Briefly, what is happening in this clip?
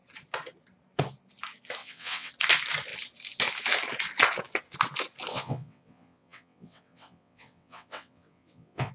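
Panini Contenders hockey card pack wrappers being torn open and crinkled, in three bursts of crackly rustling.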